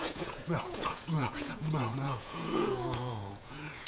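A man groaning and whimpering without words: a run of short moans that each fall in pitch, then a longer, lower drawn-out groan about two seconds in.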